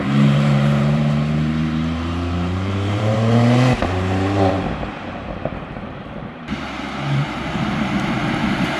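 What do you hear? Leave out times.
BMW M3 Touring's twin-turbo inline-six with an aftermarket ECE exhaust system, accelerating hard through the gears. The engine pitch rises again and again and drops at each upshift, and the sound swells and fades as the car comes past.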